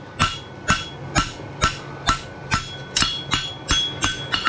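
Farrier's hammer striking a horseshoe on the anvil, about two even blows a second, each leaving a short ringing note, as the shoe is ironed out flat. Near the end come a few quicker, lighter taps.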